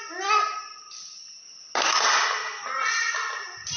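A high voice singing unaccompanied in Red Dao (Iu Mien) folk style, a phrase of gliding notes that ends about a second in. About two seconds in, a sudden burst of noise follows and lasts over a second.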